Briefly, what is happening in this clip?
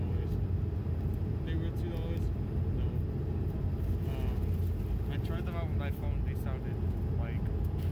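Steady in-flight cabin noise of an Airbus A220-100, the low rumble of its engines and the airflow around the fuselage, with people's voices murmuring through it. Foil snack packets crinkle now and then as they are handled on the tray table.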